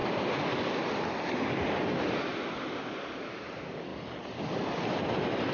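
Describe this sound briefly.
Small waves breaking on a sandy beach, with wind buffeting the microphone.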